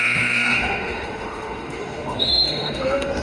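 Gym scoreboard horn sounding once, a loud steady blare lasting about a second, followed about two and a half seconds in by a short, fainter high referee's whistle.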